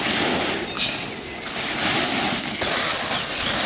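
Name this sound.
rustling leaves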